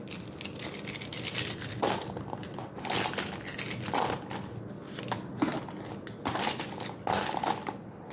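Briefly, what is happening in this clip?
Plastic felt-tip markers clattering and rustling on paper as they are handled and sorted: irregular clicks and scrapes.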